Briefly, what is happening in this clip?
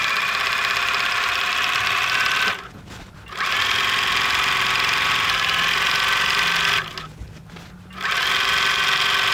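Bernina 380 sewing machine with a walking foot stitching a binding strip onto a quilt, running at a steady speed.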